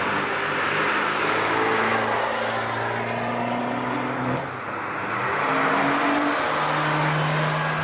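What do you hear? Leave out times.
Track cars and a motorcycle accelerating past through a bend, with engines revving up and dropping through gear changes over tyre and wind noise. The sound cuts abruptly several times from one passing vehicle to the next.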